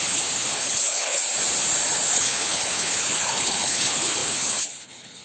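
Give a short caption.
Loud, steady rushing hiss of air.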